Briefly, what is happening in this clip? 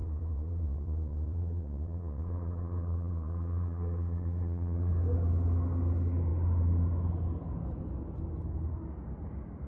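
Low engine rumble that builds up, peaks.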